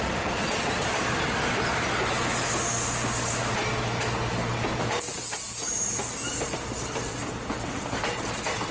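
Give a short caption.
Passenger cars of a train rolling past at close range, steel wheels clicking rhythmically over rail joints, with the train's trailing EMD GP38-2 diesel locomotive passing later on.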